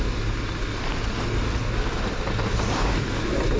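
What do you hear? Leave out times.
Chairlift terminal machinery running, a steady low hum and rumble, with wind buffeting the microphone.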